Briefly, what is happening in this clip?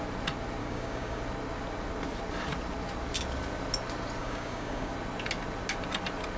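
Light clicks and taps of hard plastic parts being fitted together by hand.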